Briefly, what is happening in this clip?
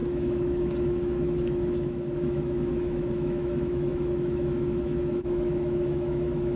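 Steady machine hum, like an electric motor or fan running, with one constant pitched tone over a low rumble.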